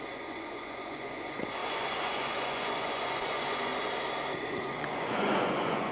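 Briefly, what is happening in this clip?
Steady F-16 cockpit noise at supersonic speed, near Mach 1.8, heard through the pilot's intercom: a hiss with several steady hums.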